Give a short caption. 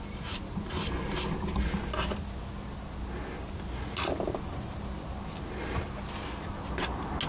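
Fingers rubbing and pressing plastiline, an oil-based modelling clay, into the seams of a sculpted form: faint scuffing and smearing, with a few light clicks. A faint steady hum runs underneath.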